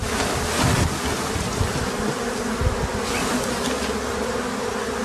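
A dense mass of honey bees buzzing loudly as they are shaken off a hive frame. The buzz swells about half a second in and then holds steady, with a couple of dull thumps.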